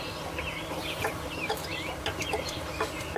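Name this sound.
birds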